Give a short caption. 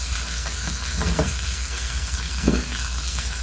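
Spicy marinated webfoot octopus sizzling faintly in a frying pan over a lit gas camping stove.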